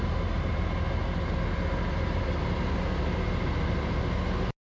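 Peterbilt semi truck's diesel engine idling steadily with a deep, even rumble. The sound cuts off abruptly near the end.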